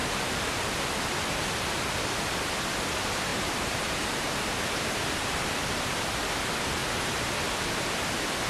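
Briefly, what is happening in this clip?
Steady, loud hiss of static noise, even and unchanging, with no other sound in it.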